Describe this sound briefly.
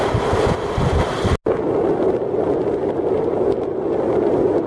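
Road noise from a car driving: a steady, even rumble of tyres and engine.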